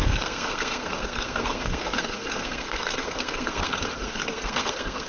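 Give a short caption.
Mountain bike being ridden on a trail: a steady rushing noise of tyres and air, with rattling clicks and a few heavy low thumps as the bike goes over bumps.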